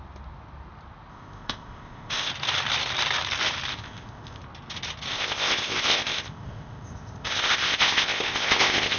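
Aluminium foil crinkling as it is folded by hand around a whole trout, in three bouts of a second or more each; the last, from about three quarters of the way in, is the longest and loudest.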